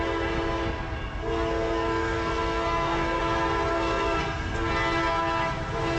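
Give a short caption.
Air horn of CSX freight train 518's lead diesel locomotive sounding for the Pryor Street grade crossing: a multi-note chord held in long blasts with brief breaks between them, growing louder as the train approaches.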